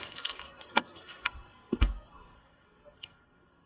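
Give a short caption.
Trading cards being handled.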